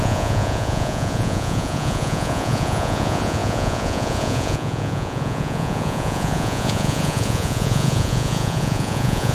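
Road traffic on a city street: vehicle engines running and cars passing, a steady traffic noise.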